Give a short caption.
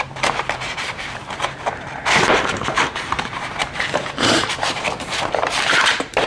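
Paper rustling and crinkling as a greeting card and its envelope are handled, in a run of short irregular strokes with a few louder bursts.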